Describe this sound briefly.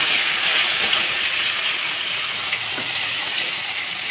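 Shredded ash gourd going into hot oil in a steel kadai.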